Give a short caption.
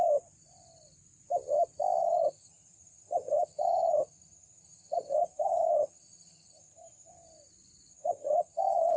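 A spotted dove (tekukur) cooing over and over.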